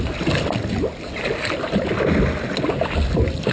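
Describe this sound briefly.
Water sloshing and splashing around a drift boat as the oars work, with a hooked trout splashing at the surface beside the boat; irregular, with scattered knocks.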